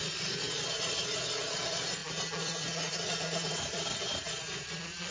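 Flex-shaft rotary tool running with a small wire wheel scrubbing a perforated sheet-steel PC drive-bay bracket: a steady, even scraping whir.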